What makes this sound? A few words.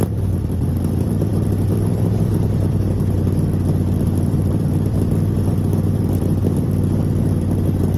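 car engine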